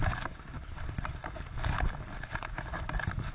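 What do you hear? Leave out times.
A mountain bike ridden fast over a bumpy dirt trail: wind buffeting the microphone, with frequent uneven knocks and rattles from the bike jolting over the ground.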